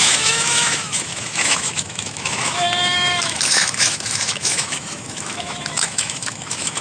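Dry corn leaves and husks rustle and crackle as the plants are brushed and an ear is handled. A farm animal bleats once, short and high, about two and a half seconds in, after a fainter call near the start.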